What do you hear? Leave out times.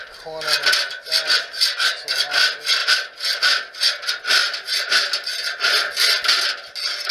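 Metal spatula scraping back and forth across the steel grate of a charcoal grill, cleaning it.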